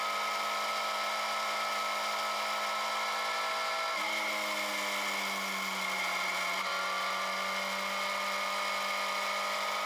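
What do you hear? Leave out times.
Motorcycle engine running under way at a steady cruise, a loud whine whose pitch creeps slowly upward.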